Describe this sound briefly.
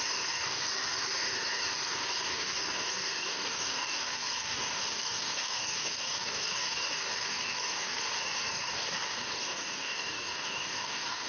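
Honda Varadero motorcycle's V-twin engine idling steadily.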